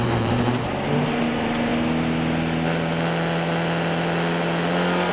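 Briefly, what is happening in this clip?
Rally car engine running at steady, held revs.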